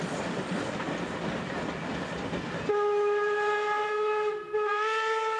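A passing steam-hauled train, a loud even rushing clatter of wheels and running gear, which stops abruptly about two and a half seconds in. A steam locomotive whistle follows with two long blasts, the second slightly higher in pitch.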